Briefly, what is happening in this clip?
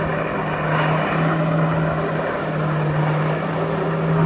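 Personal watercraft engine running hard to pump water up the hose of a flyboard, a steady drone over the rush of the jet's spray.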